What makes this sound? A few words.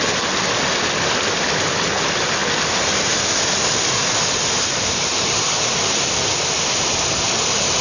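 stream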